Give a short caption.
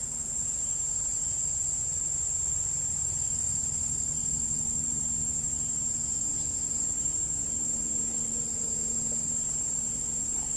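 A steady, shrill insect chorus that drones on without a break at one high pitch, with fainter higher overtones.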